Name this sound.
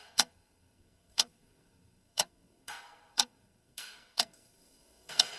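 clock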